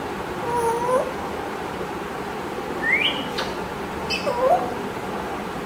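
African grey parrot calling: a short low two-toned call about a second in, a quick rising whistle about three seconds in followed by a click, and a few short high notes with a rising call near the five-second mark.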